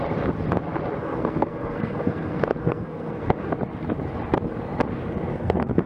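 Twin-turbine EC225LP Super Puma helicopter flying overhead, its rotor and turbine noise steady and loud, with wind buffeting the microphone in sharp irregular knocks.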